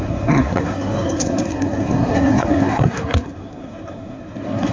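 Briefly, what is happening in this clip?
Scattered sharp clicks and knocks of plastic engine parts as a car's ignition coil pack is worked loose by hand, over a steady hum.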